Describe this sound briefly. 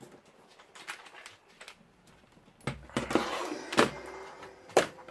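A plastic computer keyboard slid across a wooden desk and set down.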